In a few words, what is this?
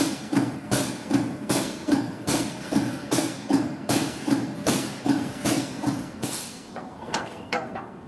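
oil pump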